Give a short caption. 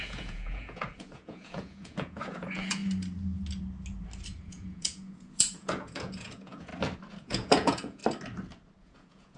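Metal tools and fittings clinking and knocking against each other and a plastic tool tray as they are handled, in irregular separate knocks.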